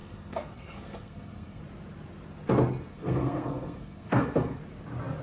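Two full glass Compass Box Orchard House whisky bottles set down one after another on a wooden bar counter. Each lands with a solid knock and a brief ringing. The second, about a second and a half after the first, lands with a quick double knock.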